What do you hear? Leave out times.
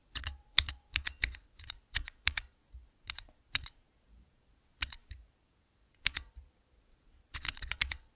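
Typing on a Cherry MX mechanical keyboard.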